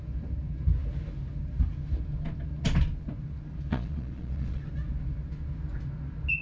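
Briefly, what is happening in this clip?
Passenger train running along the line as heard from the driver's cab, a steady low rumble with scattered clicks and knocks from the wheels on the track.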